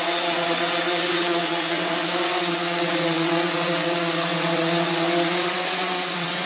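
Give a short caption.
Quadcopter with caged propellers hovering, its four motors and propellers giving a steady, many-toned buzzing drone.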